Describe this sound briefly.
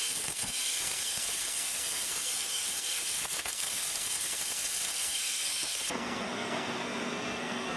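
Angle grinder's cutting disc running through 1/8-inch steel flat bar clamped in a vise, a steady loud grinding hiss.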